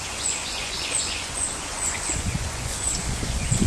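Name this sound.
bird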